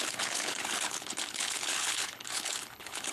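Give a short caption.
Clear plastic bag crinkling and rustling as hands handle it and work a coiled hose out of it.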